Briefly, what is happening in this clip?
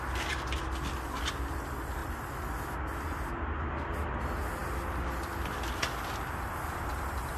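A steady low rumble of background noise, with a few short hisses of a spray-paint can being sprayed on a wall.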